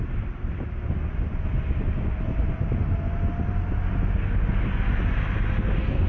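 Steady road and engine rumble heard from inside a moving car, with wind buffeting the microphone. It cuts off suddenly near the end.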